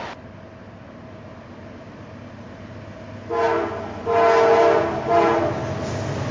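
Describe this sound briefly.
Norfolk Southern freight train of rail rack cars and boxcars passing close by with a steady, loud rolling rumble. It cuts off abruptly to a quieter stretch, where a diesel locomotive horn sounds a few short blasts.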